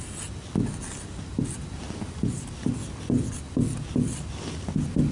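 Marker pen writing numbers on a whiteboard: about ten short, irregular taps and strokes as the tip strikes and drags across the board, with a faint scratchy hiss.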